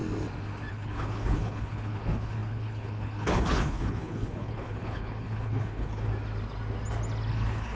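Truck diesel engine idling with a steady low hum, while cattle inside the steel livestock trailer knock against it: one loud metallic bang about three and a half seconds in and a few softer thumps.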